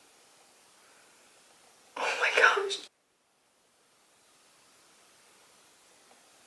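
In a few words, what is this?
voice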